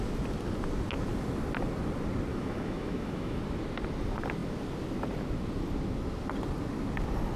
Orzechowo, at the beach - rocks and pebbles
moving about some rocks and pebbles at the beach. shuffling and rummaging. making a pile, then taking it apart, throwing some of the smaller ones over the bigger rocks.